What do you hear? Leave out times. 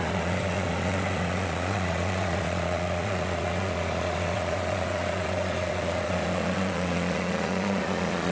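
JCB Fastrac tractor's diesel engine running steadily under load while towing a wide air drill.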